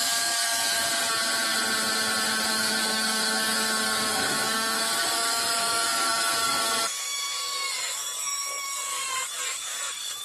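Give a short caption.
Oscillating multi-tool with a round grit-edged blade cutting into a red brick.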